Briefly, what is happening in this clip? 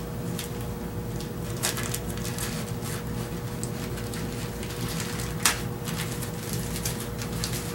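Cardboard and packing tape scratching and rustling as fingernails pick at and peel tape off a cardboard sleeve.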